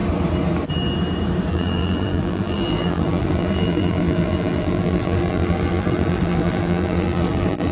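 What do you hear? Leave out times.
Metrolink commuter train standing at the platform, its equipment running in a steady, even drone.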